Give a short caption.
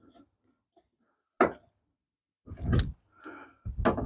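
Irregular clunks, clicks and scraping as hand tools and metal parts are worked while the frunk latch's bolts are tightened, with short pauses between bursts of handling.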